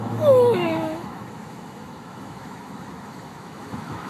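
A woman's tearful whimpering wail: one high cry, about half a second in, that falls in pitch and lasts under a second.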